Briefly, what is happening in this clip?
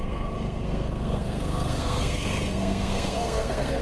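Wind rushing over the microphone with a motorcycle engine running underneath as the bike rides along, a steady rumble heaviest in the low end.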